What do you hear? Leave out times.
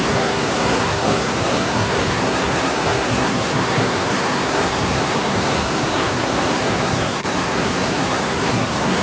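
Steady rush of water pouring through the millrace beneath the mill's wooden waterwheel.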